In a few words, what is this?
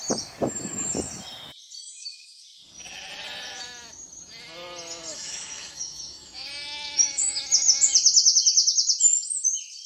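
songbird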